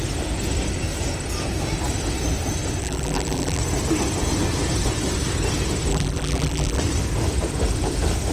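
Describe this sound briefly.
Loaded Norfolk Southern coal hopper cars rolling past: a steady rolling noise of steel wheels on rail, strongest in the low end, with a constant stream of small wheel clicks.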